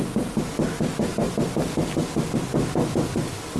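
A dry-erase marker tip tapping rapidly on a whiteboard, dabbing on leaves: an even run of quick knocks, about six a second.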